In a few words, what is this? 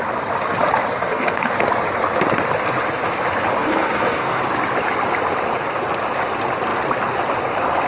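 stream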